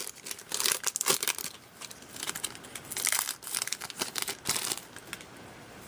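Foil wrapper of a football trading-card pack being torn open and crinkled by hand, a dense rustling crackle that dies away about four and a half seconds in.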